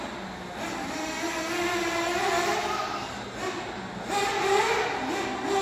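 Novarossi two-stroke nitro engine with tuned pipe in a Tekno NB48.3 1/8-scale buggy, revving up and dropping back again and again as the buggy is driven around the track, loudest about four seconds in.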